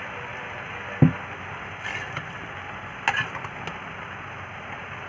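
Steady hiss of a gas burner under a steel wok of heating mustard oil. A dull knock comes about half a second in, and two light sharp clicks of handling follow later.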